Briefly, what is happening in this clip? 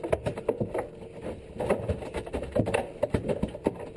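Boat engine humming steadily under a stream of irregular knocks and scuffs from an angler's feet and rod on the deck right by the microphone, as he fights a fish on rod and reel.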